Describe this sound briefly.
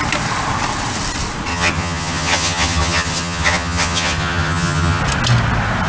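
Orange push cable of a sewer inspection camera being handled and fed by hand, giving scattered clicks and rubbing over a steady hiss.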